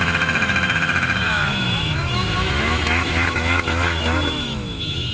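Many motorcycle engines revving up and down together in a dense pack, their pitches rising and falling and overlapping, over the steady low running of a nearby bike's engine, which drops away near the end.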